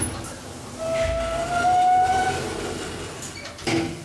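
Elevator car and landing doors opening at a floor: a door-operator motor whine rising slightly in pitch for about a second and a half over a low rumble, then a sharp clunk near the end as the doors reach the open position.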